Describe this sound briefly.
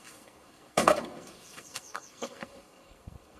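Plastic garden trays being handled and set down on a potting bench: light rustling and scraping.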